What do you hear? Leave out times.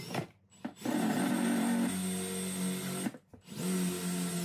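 Cordless drill with a long drill bit boring through a wall to the outside, running in a steady whine.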